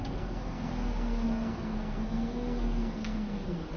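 Bus engine and road noise heard from inside the driver's cab while under way: a steady rumble with an engine note that rises slightly about a second in and drops back near the end, and two brief clicks.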